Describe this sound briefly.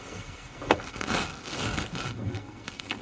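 A yacht's watertight engine-room door being unlatched and pushed open by hand: a few knocks and clicks from the latch and door.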